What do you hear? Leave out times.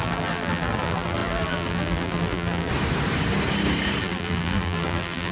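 Steady low rumble of motor vehicle noise, with no distinct events.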